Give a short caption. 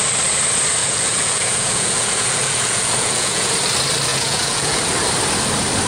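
English Electric Class 20 and Class 37 diesel locomotives working in multiple, passing at full power with a deep, steady engine note.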